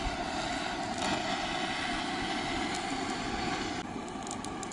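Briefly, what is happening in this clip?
Portable butane gas torch burning with a steady hiss while it lights cardboard and kindling in a stove's firebox.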